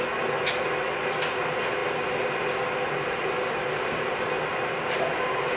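A steady mechanical hum with hiss, like a running fan or air conditioner, with a few faint clicks.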